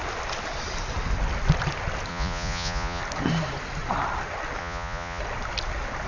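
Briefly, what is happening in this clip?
Shallow river current running steadily over stones, with light splashing and dripping as cupped hands scoop water from it.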